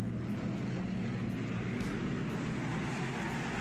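Race car engines running on the speedway: loud, steady engine noise with no break.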